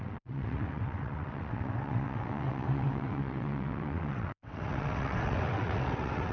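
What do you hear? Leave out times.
City street traffic noise: a steady wash of passing vehicles.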